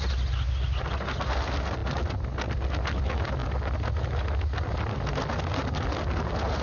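Wind buffeting the microphone on a moving motorcycle, a loud steady low rumble with irregular gusts, over the motorcycle's running and road noise.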